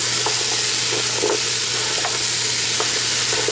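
Beef and chopped onion, celery and carrot sizzling in a CanCooker Jr pot while a silicone spatula stirs them, with a short scrape of the spatula every half second or so.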